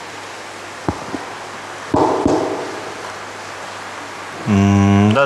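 A microphone on its stand being handled and adjusted: a few sharp knocks and bumps between a half and two and a half seconds in, the last two the loudest, over a low hiss. A man's voice starts near the end, first held on one sound, then speaking.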